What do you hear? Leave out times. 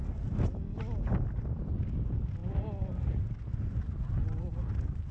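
Hoofbeats of a horse cantering on grass, heard from the saddle under a heavy low rumble.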